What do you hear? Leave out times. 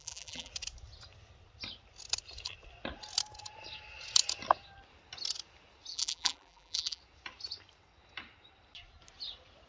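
Knife cutting a carrot held in the hand, giving sharp irregular clicks as the blade goes through and the pieces drop into a plastic bowl. Birds chirp faintly now and then.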